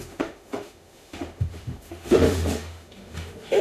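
Cardboard trading-card box being handled and moved off the table: a few soft knocks and scrapes in the first second, with a low, indistinct voice a little past the middle.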